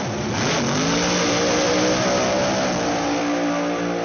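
Supercharged drag car launching from the start line and accelerating hard down the strip at full throttle. Its engine climbs in pitch about a second in, then holds high.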